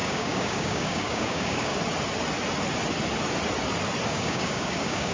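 Steady rush of a mountain stream's whitewater rapids, the river running high and fast after heavy rain.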